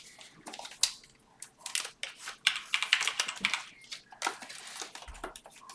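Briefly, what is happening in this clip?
Trading cards and their plastic and paper packaging handled on a tabletop: an irregular run of quick light clicks, taps and rustles.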